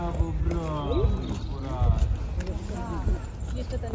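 People talking at a distance in the background, with a few short knocks scattered through.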